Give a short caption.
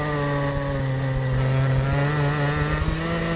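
Rotax Max 125cc single-cylinder two-stroke kart engine at racing speed, revving up along the straights and dropping in pitch when braking into corners.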